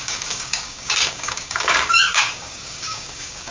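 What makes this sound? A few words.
spoon scraping wok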